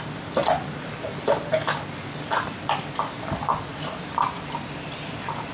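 A golden retriever mouthing and chewing a Greenies dental chew: a faint, irregular run of short wet clicks and crunches from its jaws and lips, the loudest right at the start.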